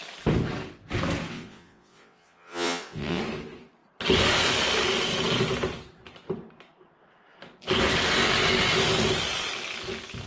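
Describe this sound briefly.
Corded reciprocating saw cutting through pallet-wood 2x4s.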